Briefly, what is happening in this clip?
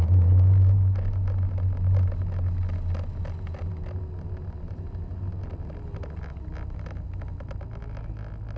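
Porsche 911 SC's air-cooled flat-six heard from inside the cabin, revving up and down through the gears with its pitch rising and falling.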